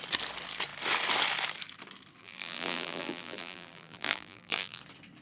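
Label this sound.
plastic wrapper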